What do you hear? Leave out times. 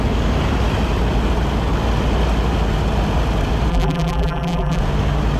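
1995 Pontiac Firebird Trans Am's 5.7-litre LT1 V8 running steadily at highway cruising speed, a continuous low drone mixed with tyre and wind noise, heard from inside the cabin.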